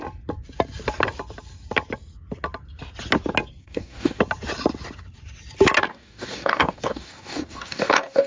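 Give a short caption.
2x4 lumber boards being set down and stacked on one another, wood knocking against wood with a short hollow ring.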